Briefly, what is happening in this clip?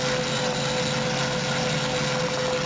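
A bicycle wheel spinning a DC treadmill motor used as a generator to charge a 12 V battery: a steady whirring and rubbing with a constant whine.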